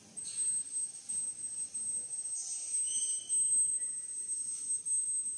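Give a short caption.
Automatic single-roll toilet paper packing machine running. A steady high-pitched whine carries through, with irregular swishes and short squeaks as the rolls are fed and wrapped.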